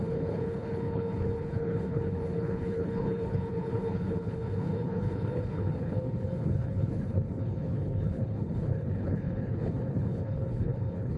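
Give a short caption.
Airbus A320's IAE V2500 turbofan engines heard from the cabin beside the wing, spooling up.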